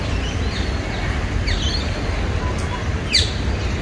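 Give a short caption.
Outdoor ambience with several short, falling bird calls.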